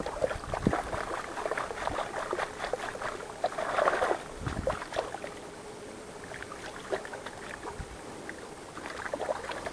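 Shallow river water sloshing and splashing right at the microphone, with irregular clicks and a few low knocks, busiest about four seconds in and again near the end.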